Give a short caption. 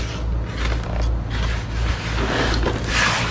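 White foam packing blocks and a box being handled.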